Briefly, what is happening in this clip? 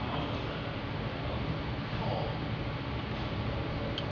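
Light clicks and handling noises from hands fitting the intake pipe's coupler and clamp onto a throttle body, over a steady shop hum.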